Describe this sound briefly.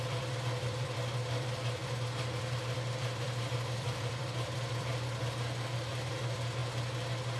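Logan metal lathe running with a steady motor hum.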